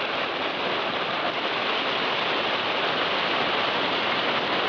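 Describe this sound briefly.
Shallow river rapids rushing over rocks.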